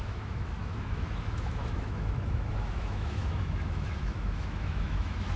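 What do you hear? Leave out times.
Wind buffeting the microphone: a steady low rumble over a faint hiss, with no clear pitched sound.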